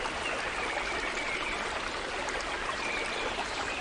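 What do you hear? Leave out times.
Steady running water of a stream.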